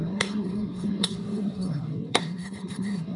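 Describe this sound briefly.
A large knife sawing and scraping through a rohu's neck and backbone on a wooden chopping block.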